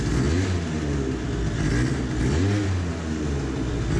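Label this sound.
moped engine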